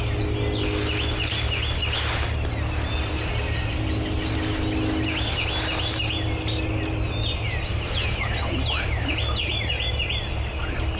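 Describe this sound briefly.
Wild turkey gobblers gobbling several times in the distance from their roost, over small songbirds chirping and a steady low rumble.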